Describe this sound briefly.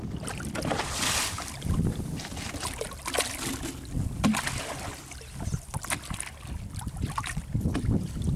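Wind buffeting the microphone over a low rumble. Water splashes and hisses, with scattered knocks and clatter against the side of a small wooden fishing boat, as a fish is hauled by hand out of the sea over the gunwale.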